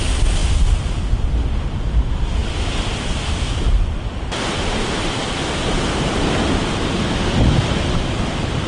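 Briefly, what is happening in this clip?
Storm surf breaking and washing against a concrete sea wall, driven by swell from a hurricane offshore.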